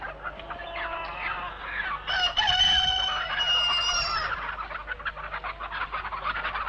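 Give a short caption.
A flock of chickens clucking continuously.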